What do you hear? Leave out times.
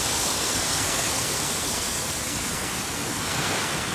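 Ocean surf breaking and washing up a coarse sandy shore: a continuous rush of water that eases and swells again several times as waves come in and draw back.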